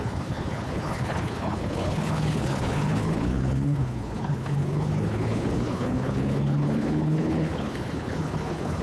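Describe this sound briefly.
Motor vehicle engine pulling along the road, its pitch climbing as it accelerates and dropping back at each gear change several times, over steady road noise.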